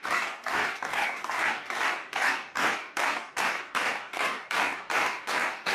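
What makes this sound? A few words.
crowd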